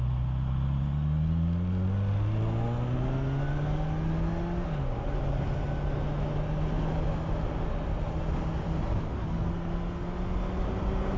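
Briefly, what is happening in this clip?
Motorcycle engine heard on board, rising in pitch as the bike accelerates.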